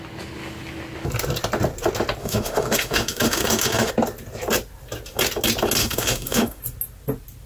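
A ferret scrabbling around inside a drip coffee maker's plastic water reservoir: rapid clicking and scratching of claws on the plastic. It starts suddenly about a second in and thins to a few scattered clicks near the end.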